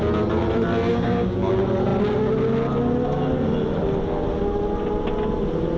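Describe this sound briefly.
Honda CBR1000RR SP's inline-four engine pulling under light throttle, its note climbing slowly.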